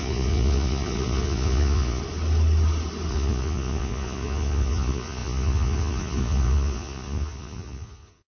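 Low rumble of outdoor harbour ambience with a faint hiss, swelling and easing every second or two, cut off suddenly near the end.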